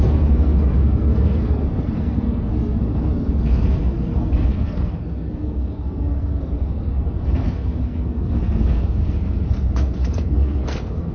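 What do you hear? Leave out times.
Cabin sound of a 2001 Scania L94UB bus (Custom Coaches CB60 body) under way, heard from the rear seats: the rear-mounted diesel engine drones and rises and falls in pitch several times as the bus speeds up and slows in traffic.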